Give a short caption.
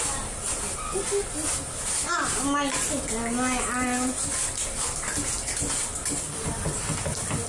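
A wooden spatula stirs and scrapes brown sugar melting in a frying pan, with irregular clicks and scrapes against the pan under a steady high hiss.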